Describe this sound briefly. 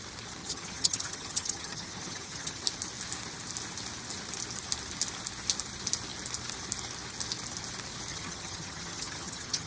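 Steady rain shower falling, dense with the crisp ticks of individual drops hitting nearby surfaces.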